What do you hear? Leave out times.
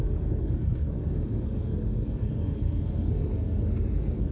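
Steady low rumble of a car's road and engine noise heard from inside the cabin while driving.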